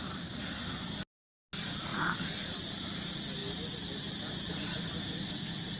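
Steady high-pitched chorus of insects buzzing in the background. The sound cuts out completely for about half a second around a second in. A brief faint squeak follows soon after.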